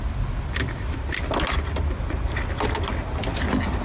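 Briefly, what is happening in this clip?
Irregular clicks and light rattling of plastic and wire as an old, crumbling fuel-injection wiring harness is worked loose by hand, over a steady low rumble.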